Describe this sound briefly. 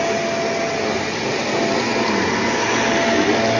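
Shark upright vacuum cleaner running steadily as it is pushed over carpet.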